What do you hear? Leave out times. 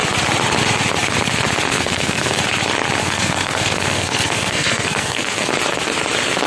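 Steady heavy rain falling on an umbrella and the wet road, a dense, even hiss of drops full of fine ticks.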